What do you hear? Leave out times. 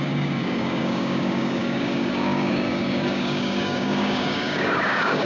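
Motorcycle engines running steadily at speed.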